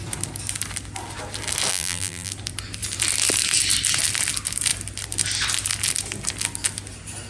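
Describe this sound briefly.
Sulphur-crested cockatoo biting and chewing a crinkly plush toy: sharp beak clicks and bursts of crinkling and tearing.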